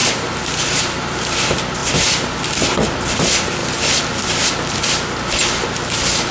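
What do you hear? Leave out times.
Hands in nitrile gloves rubbing and kneading a damp bath-salt mixture in a plastic mixing bowl.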